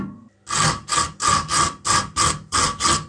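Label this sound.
metal file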